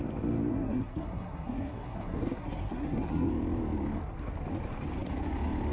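Two-stroke dirt bike engine running under the rider on rocky singletrack, easing off the throttle about half a second in and pulling again about two and a half seconds in.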